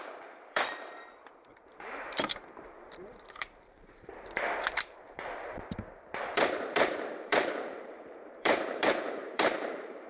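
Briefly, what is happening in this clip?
Rapid gunfire in quick strings of two to five shots, each crack with a short echo.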